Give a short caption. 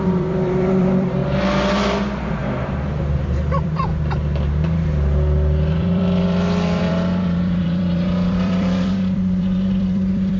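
Cammed Chevrolet Camaro SS V8 with a straight-pipe exhaust, heard from a car following it.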